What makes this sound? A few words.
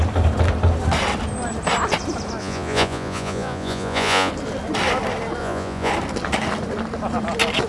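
voice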